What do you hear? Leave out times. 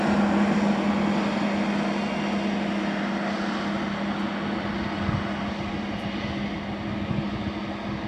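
Self-propelled rail maintenance-of-way machines running on the track, the engine noise building as one comes close and passes beneath.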